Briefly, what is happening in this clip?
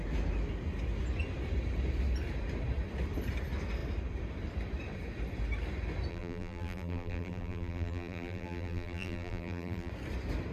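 Freight train of flatcars rolling past with a steady rumble.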